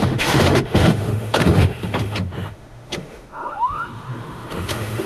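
VCR tape-deck mechanism: a series of clicks and clunks, then a short rising motor whine about three and a half seconds in as the deck goes from stop to play.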